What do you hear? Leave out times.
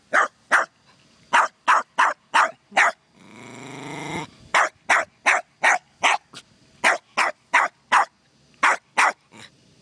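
Cairn terrier barking at a turtle in quick runs of short, sharp barks.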